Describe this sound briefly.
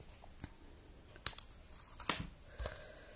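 Scissors snipping a thin strip cut from the edge of a sheet of foam adhesive dimensionals.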